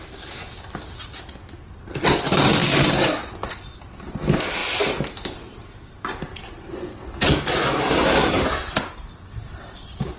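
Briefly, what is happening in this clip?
A taped cardboard shipping box being handled and opened: irregular bursts of packing tape tearing and cardboard scraping and rustling.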